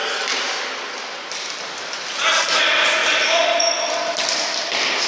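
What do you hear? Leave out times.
Futsal being played in a sports hall: players shouting.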